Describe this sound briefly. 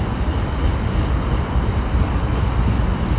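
Long freight train of mostly empty container flat wagons rolling past: a steady rumble of wheels on rail.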